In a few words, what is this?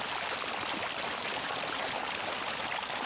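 water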